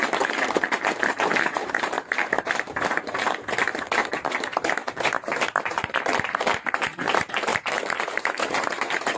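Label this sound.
crowd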